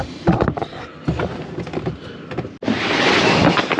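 A few light knocks and clicks of handling, then a sudden switch to a loud, steady rush of a snowmobile running across lake ice, with wind on the microphone.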